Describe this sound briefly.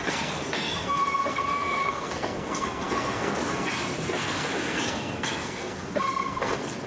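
Empty covered hopper cars of a grain train rolling past close by. The steel wheels click over the rail joints under a steady rumble.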